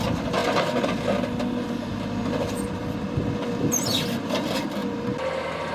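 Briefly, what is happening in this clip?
Heavy earth-moving machinery working on a dirt mountain road: engines running under load, with scraping and clattering of rock and earth. The sound changes abruptly several times.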